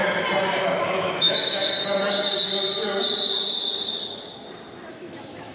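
A referee's whistle blown for about two and a half seconds, starting about a second in, over the din of a roller derby bout in a large hall: voices and skating on the track. The din drops a little near the end.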